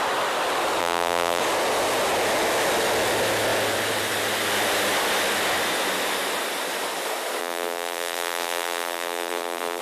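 Lockheed C-130J Hercules's four turboprop engines and six-bladed propellers running at high power as the aircraft moves along a snow runway: a loud, steady rush of noise, with a low hum joining in for a few seconds near the middle.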